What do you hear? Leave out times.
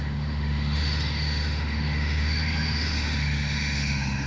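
Engine of a small tracked carrier, loaded with sacks of rice, running steadily.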